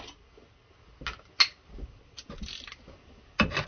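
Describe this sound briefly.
Ratchet wrench clicking in short, irregular strokes as a lug nut, run on backwards over washers, is tightened to draw a new wheel stud into a Mopar 8¾ axle shaft flange.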